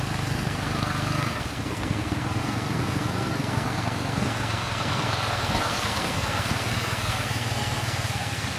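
Motorbike engine pulling a tuk-tuk, running steadily as it rides along, with road noise; its note shifts about a second in.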